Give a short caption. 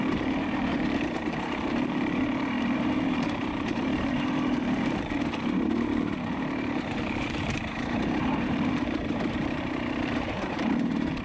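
Dirt bike engine running while riding a trail, heard from on board.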